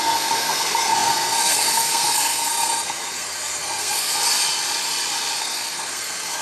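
Portable jobsite table saw running at speed with a high-pitched motor whine while a board is fed through the blade and ripped. The whine sags from about halfway through and comes back up near the end as the blade takes the load of the cut.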